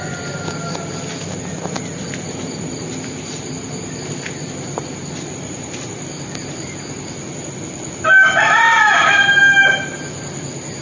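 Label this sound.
rooster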